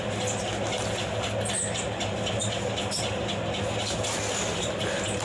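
Light scattered ticks and scrapes of a cardboard model house being handled and turned, over a steady faint background hum.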